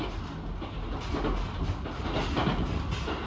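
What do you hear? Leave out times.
Ichibata Electric Railway 7000 series electric train running at speed, heard from inside the passenger car: a steady rumble with frequent clicks and knocks of the wheels over the rails.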